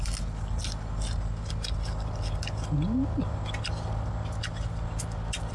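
Crisp, scattered clicks and snaps of fresh herbs and spring onion stalks being picked apart and peeled by hand, over a steady low hum. A brief rising vocal murmur comes about two and a half seconds in.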